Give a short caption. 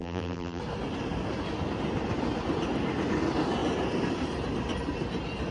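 CSX freight train of empty steel-slab flatcars rolling past at a steady speed: continuous noise of steel wheels running on the rails.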